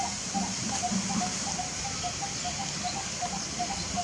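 Outdoor ambience: a short call repeated about four or five times a second, the notes alternating slightly in pitch, over a steady high hiss.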